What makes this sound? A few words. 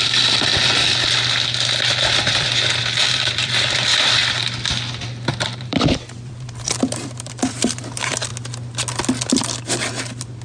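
packaging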